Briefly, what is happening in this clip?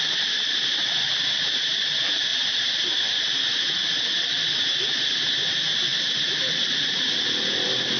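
Steady, high-pitched drone of an insect chorus, unchanging in pitch and level.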